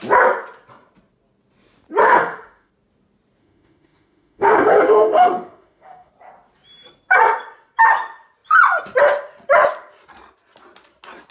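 A sheepadoodle barking out of a window, alert barking at something outside. Single barks come a couple of seconds apart, then a longer run of barks about five seconds in, then a quicker string of about five barks towards the end.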